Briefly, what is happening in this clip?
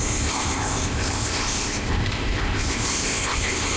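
Steady hissing noise with no distinct event.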